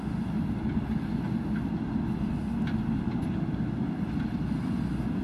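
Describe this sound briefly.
JCB 3DX backhoe loader's diesel engine running steadily under load while the backhoe digs. A few sharp metallic knocks come from the arm and bucket.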